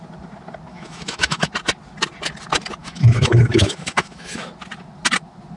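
Irregular light clicks and knocks of things being handled in a workshop, with a brief low murmur about three seconds in.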